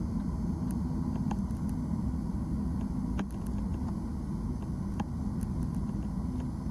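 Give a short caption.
Steady road and engine noise inside a car cabin cruising at highway speed.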